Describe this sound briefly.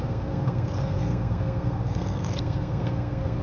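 Small brass nut being hand-tapped with a left-hand Acme tap: faint short squeaks and metal clicks as the tap cuts, several times, over a steady low hum.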